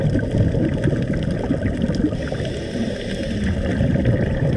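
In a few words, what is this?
scuba regulator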